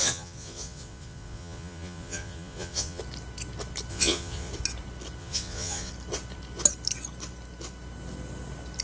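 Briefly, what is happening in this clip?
Close-up eating sounds of a person chewing Indomie goreng fried instant noodles and biting raw green bird's eye chilies, with sharp crunches coming in bunches. A metal fork clinks on the plate now and then.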